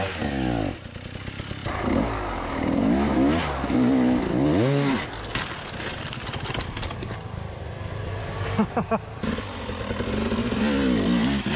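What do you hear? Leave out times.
Dirt bike engines revving hard in bursts on steep, technical enduro terrain, the pitch repeatedly rising and falling as the throttle is blipped.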